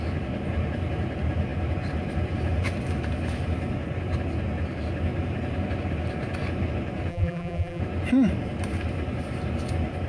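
Steady low rumble of a semi truck's idling engine, heard inside the sleeper cab. There is a faint click about two and a half seconds in and a short voiced 'hm'-like sound about eight seconds in.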